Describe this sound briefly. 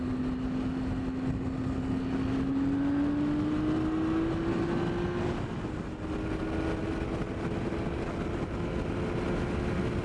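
Triumph Tiger 800 XCx's three-cylinder engine running at a low, steady speed.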